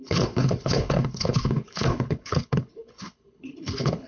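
Knife chopping vegetables on a cutting board: a quick run of strikes for about three seconds, a pause, then another cut near the end.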